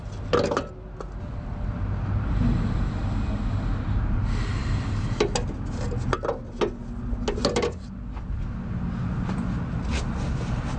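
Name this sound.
machine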